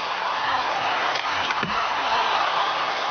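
Hockey arena crowd noise during a shootout attempt, with two sharp knocks about one and one and a half seconds in as the shot is taken and stopped by the goalie.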